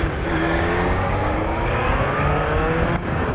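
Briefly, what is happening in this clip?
Yamaha FZR1000 sport bike's inline-four engine running while riding, its pitch rising several times as the bike accelerates.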